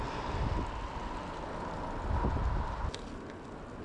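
Wind buffeting the microphone of a handlebar-mounted camera on a moving bicycle, a gusty low rumble with road noise. About three seconds in it drops abruptly to a quieter, steady background.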